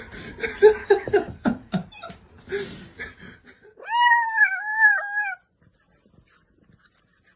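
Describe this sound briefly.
A person laughing in repeated choppy bursts.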